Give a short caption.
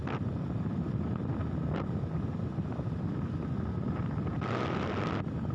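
Steady low rumble of wind and road noise from a vehicle driving on a highway.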